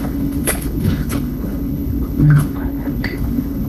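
A fork clinks sharply against a plate once, just under a second in, with a fainter clink a little after three seconds, over a steady low hum. A brief low hum sounds about two and a half seconds in.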